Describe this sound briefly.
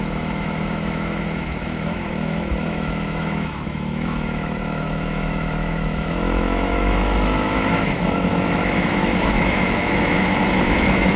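Off-road vehicle engine running at varying throttle, its note shifting up and down.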